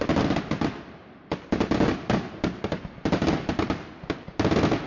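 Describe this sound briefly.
Daytime aerial fireworks.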